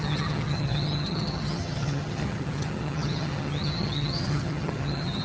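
Outdoor ambience: a steady low rumble, with a high, thin call coming three times, each sweeping upward and then holding as a whistle.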